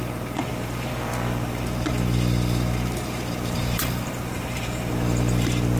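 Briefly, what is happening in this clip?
Microwave oven running with a steady hum that swells and fades.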